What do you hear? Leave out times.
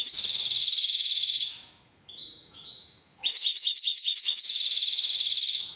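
European goldfinch singing.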